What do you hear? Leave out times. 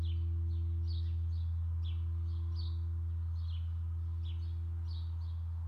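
Large tam-tam gong ringing on after a strike: a deep, steady hum that slowly dies away.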